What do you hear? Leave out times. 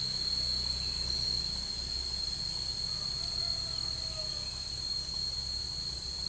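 Steady, shrill chorus of insects.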